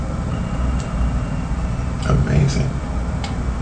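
A steady low hum with two faint clicks, one about a second in and one near the end, and a brief murmur of a man's voice in between.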